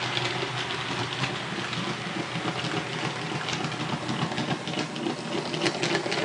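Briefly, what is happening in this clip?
Model G5 steam tank locomotive running on the layout's track while hauling four coaches up a bank: a steady mechanical running noise with fast, even clicking. Four coaches are probably one too many for it on the climb.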